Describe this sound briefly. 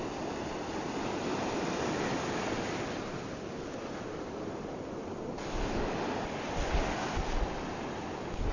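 Ocean surf washing and breaking around the listener's feet, a steady rush.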